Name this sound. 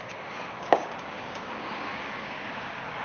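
background noise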